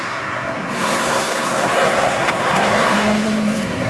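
Rally car passing at speed: its engine note holds steady, then climbs about three seconds in as the car accelerates away, over a loud rush of tyre and dirt noise that is loudest as it goes by. A single sharp crack sounds about halfway through.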